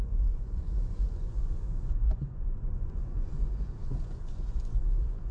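Steady low rumble of a car's engine and tyres heard from inside the cabin as the car pulls away at low speed.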